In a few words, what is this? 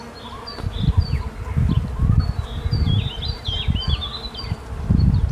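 honeybee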